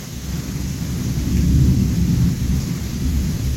Soundscapes > Nature
STORM-Samsung Galaxy Smartphone, MCU Distant Rainshower, Thunder Rumbles Nicholas Judy TDC
A distant rainshower and loud thunder rumbles.